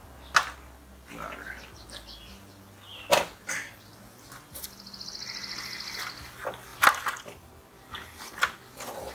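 A few sharp wooden knocks and clunks, spread out, as a heavy charred redwood beam is handled and set onto posts from stepladders.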